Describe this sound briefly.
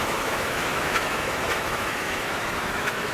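MotoGP racing motorcycles accelerating past at high revs, their engine note rising in pitch, loud.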